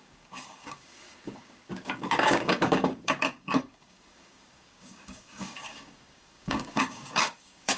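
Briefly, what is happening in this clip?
Hands working the chuck of a stopped wood lathe to free a freshly turned wooden piece: irregular clusters of short scraping and rubbing strokes with sharp clicks of wood and metal, in three main bursts with quieter handling between.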